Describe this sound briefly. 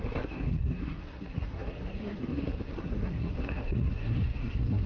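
Wind buffeting the microphone in irregular gusts, a low rumbling that rises and falls throughout.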